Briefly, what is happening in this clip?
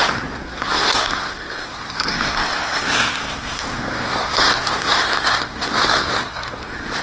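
Footsteps pushing through dense undergrowth of ferns and blackberry vines on a steep slope: leaves rustling and dry twigs and litter crackling in an uneven run of steps.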